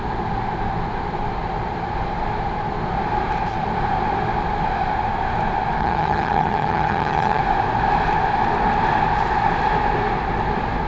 Monastiraki Station Athens, Greece - (535) Metro ride from Monastiraki to Ethniki Amyna
Binaural recording of a metro ride with line M3 from Monastiraki to Ethniki Amyna. It is pretty long with very regular periods between the stations.
Recorded with Soundmann OKM + Sony D100
10 March 2019, 16:35